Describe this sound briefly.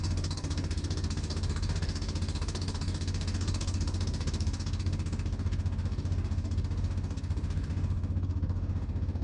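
Outrigger fishing boat's engine running steadily underway, a fast, even low chugging.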